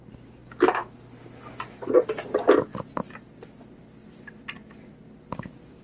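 Handling noises as the AK pistol with its muzzle brake fitted is turned in the hands: a scrape about half a second in, a cluster of rubs and clicks around three seconds, and a short knock about five seconds in.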